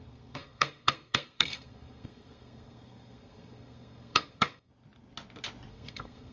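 Poly mallet striking a steel stitching chisel into leather: five sharp blows at about four a second, a pause, two more blows, then a few lighter taps.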